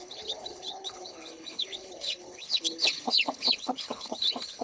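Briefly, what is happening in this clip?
Newly hatched native chicks peeping continually in quick, high chirps.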